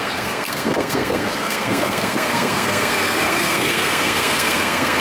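A motor vehicle passing on the street, growing louder to a peak a little past halfway and then easing off. A few short knocks about a second in come from a knife slicing pineapple by hand over a steel tray.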